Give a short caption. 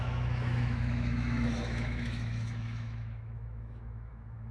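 A motor vehicle passing by.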